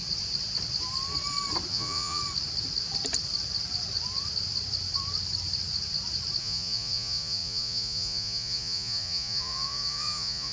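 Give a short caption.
A steady, high-pitched insect chorus with a fast pulsing buzz fills the forest.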